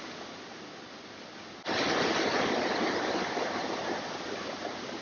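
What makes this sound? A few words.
stream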